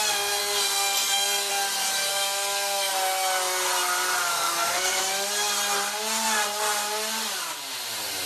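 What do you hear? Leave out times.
Two-stroke chainsaw running hard under throttle while cutting.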